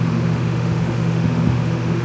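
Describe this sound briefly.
Steady low machine hum, several constant tones over an even hiss, unchanging throughout.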